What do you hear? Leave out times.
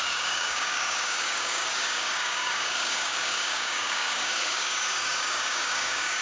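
Electric buffer running steadily at speed with a high whine, its pad polishing a truck grill shell that has been stripped of its anodizing; the pitch wavers slightly.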